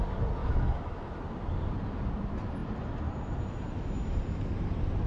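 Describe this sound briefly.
Vehicle noise: a steady low rumble.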